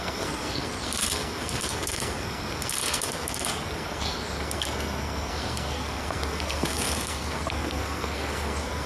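Sporadic metallic clicks and rattles of climbing-harness carabiners and a pulley on a steel safety cable as a climber moves across hanging wooden blocks, in small clusters about a half, one and a half and two and a half seconds in, then fainter scattered ticks.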